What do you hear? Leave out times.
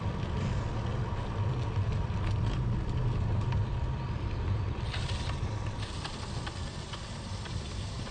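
Wind and road noise on a camera riding along on a moving bicycle: a steady low rumble with a few faint clicks.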